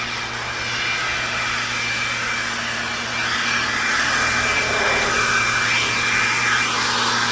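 Leaf blower running steadily, blowing leaves, and getting louder about halfway through.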